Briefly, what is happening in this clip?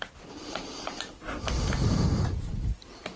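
Small knocks and clicks of tools and wood being handled on a workbench.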